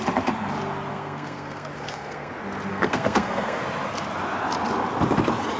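Cars driving past on the road: engine hum and tyre noise, with one car's tyre noise building to its loudest about five seconds in.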